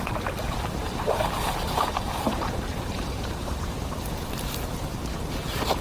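Water splashing as a trout is netted and the landing net is lifted out of the pond, with water running off the mesh and a few sharp clicks or knocks.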